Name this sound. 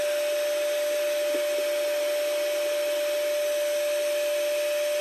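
heat gun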